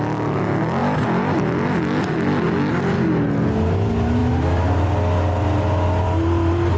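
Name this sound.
race truck engine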